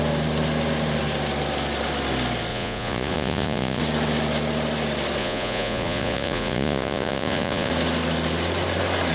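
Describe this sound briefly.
A 4x4's engine runs at raised revs while the SUV is stuck in deep snow.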